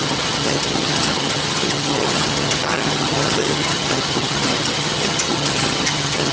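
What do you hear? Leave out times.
A steady hiss scattered with many small, irregular ticks, like rain falling.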